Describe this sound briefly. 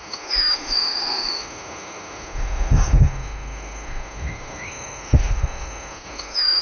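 Grassland Sparrow singing.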